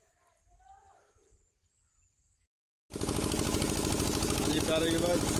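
Irrigation pump engine running with a steady, rapid chugging, cutting in suddenly about three seconds in after near silence with a few faint bird chirps.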